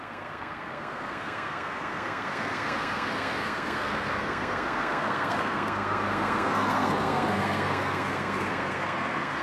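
A motor vehicle passing by: a rush of engine and road noise with a low hum, which swells to its loudest about six and a half seconds in and then fades.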